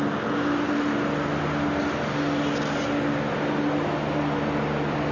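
Ice resurfacing machine running as it drives slowly over the rink, a steady hum with a low tone.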